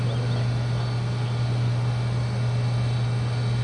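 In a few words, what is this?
gate operator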